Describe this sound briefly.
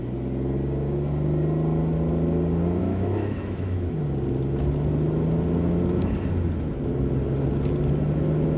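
Car engine heard from inside the cabin, pulling away from a stop.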